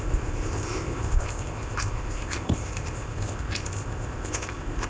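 A person chewing and biting a forkful of chopped mayonnaise salad, with soft scattered clicks.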